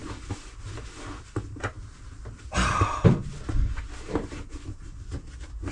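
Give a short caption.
Fabric rustling and bumping as a sleeping bag is crammed by hand into its stuff sack, with scattered knocks and a few straining breaths.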